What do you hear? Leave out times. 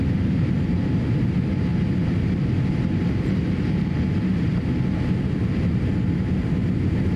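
Steady cabin noise inside a Boeing 787-8 airliner descending on approach: an even, low rumble of airflow and engines, with a faint steady whine above it.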